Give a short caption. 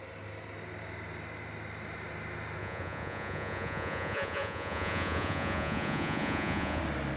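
Heavily loaded medium truck approaching and passing close by, its engine growing steadily louder.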